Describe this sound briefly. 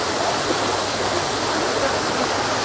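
Steady rush of running water in a flow-through concrete carp pond, churned into continuous splashing by a dense mass of large common carp thrashing at the surface.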